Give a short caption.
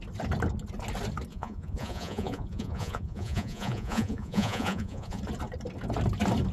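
Water lapping and slapping irregularly against the hull of a small boat, over a steady low rumble.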